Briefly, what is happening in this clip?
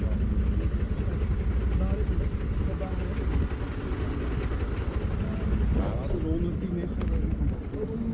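Clicks and knocks from the fire engine's cab as the crew climbs out.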